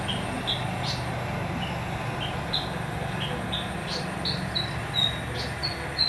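A series of short high chirps, about two a second, stepping slowly higher in pitch and louder toward the end, over a low steady hum.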